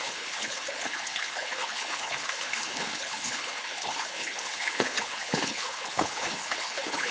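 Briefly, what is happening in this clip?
Shallow stream trickling steadily over rocks.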